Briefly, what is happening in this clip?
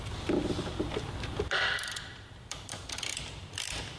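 Hand ratchet on an extension clicking as it is worked back and forth, driving the upper shock-mount bolt through the mount.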